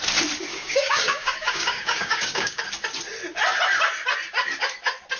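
People giggling and laughing on and off.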